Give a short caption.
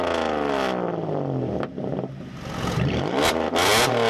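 Holden VE Commodore SV6's 3.6-litre V6 idling and revved in short throttle blips, exhaust cut-outs first closed so it breathes through the mufflers and straight-pipe centre section.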